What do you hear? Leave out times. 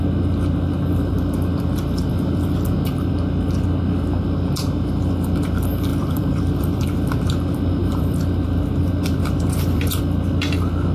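A person chewing and biting meat from saucy lamb stew eaten by hand.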